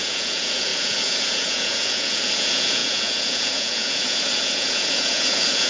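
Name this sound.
gas turbine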